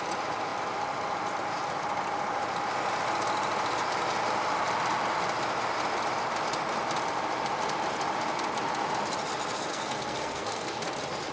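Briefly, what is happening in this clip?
KAMAZ 5320 truck's V8 diesel engine running at highway speed, heard from inside the cab along with road noise and a constant clatter of the cab and body.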